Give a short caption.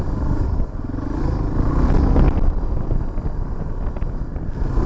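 Dual-sport motorcycle engine running loud as the bike rides a rough dirt trail.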